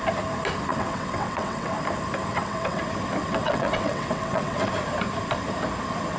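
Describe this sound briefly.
Wire whisk clicking against a glass bowl while whisking egg yolks and milk.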